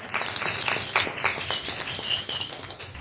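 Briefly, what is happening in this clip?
A few low thumps.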